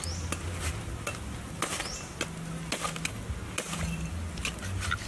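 Meat cleaver chopping through a large fish onto a wooden chopping block: three sharp strikes about a second apart near the middle, with a few lighter knocks around them.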